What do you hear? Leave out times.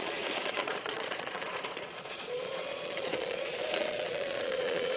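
Electric motor and propeller of an FMS PA-18 Super Cub RC plane, a whine that rises and falls in pitch as the throttle is worked through several passes.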